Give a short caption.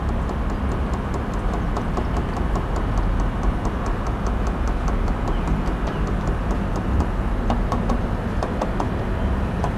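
Steady low rumble and hiss of aquarium aeration running in fish tanks, air bubbling up from air stones.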